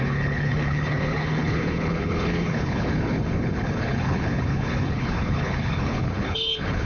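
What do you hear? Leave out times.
Motorcycle running at low speed in city traffic, recorded from the rider's seat: engine note with road and wind noise.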